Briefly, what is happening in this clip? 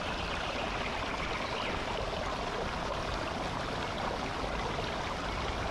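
Shallow stream flowing steadily over rocks and pebbles, with a few faint falling whistles on top.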